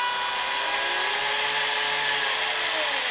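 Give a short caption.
Two cordless drill motors running under gamepad control through an Arduino, their whine rising and falling over and over as the stick speeds up and slows each one.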